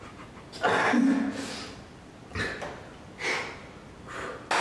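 A man laughing in several short breathy bursts, the loudest about a second in.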